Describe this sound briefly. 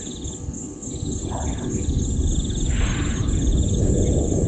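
Insects trilling steadily in a high pulsing chorus.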